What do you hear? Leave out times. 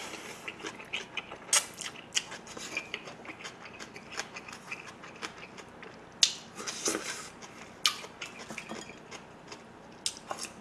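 Close-miked eating: a man slurps spicy cold mixed noodles.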